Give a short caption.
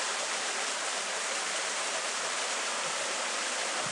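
Water running and splashing steadily into a koi holding tank, a continuous even rush.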